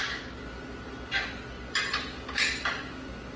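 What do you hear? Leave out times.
Sharp metallic clinks and taps of a hand tool against metal fittings under a log splitter, about a dozen at uneven intervals, some with a brief ring.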